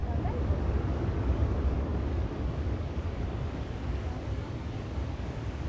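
Steady rushing of flowing water, with a low rumble of wind on the microphone underneath.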